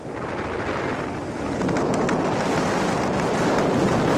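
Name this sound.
wind noise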